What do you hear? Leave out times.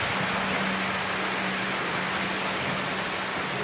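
Märklin HO model trains running on the track: a steady rushing rattle of metal wheels on rails.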